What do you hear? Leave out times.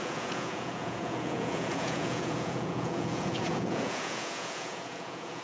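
Wind and water rushing on the deck of a moving tour boat, over the boat's steady engine drone.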